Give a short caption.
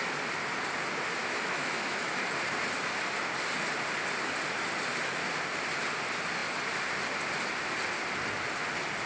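Heavy rain falling steadily: a dense, even hiss of a downpour with no breaks.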